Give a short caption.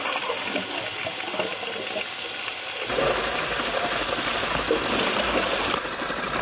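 Muffled underwater noise picked up through a camera housing.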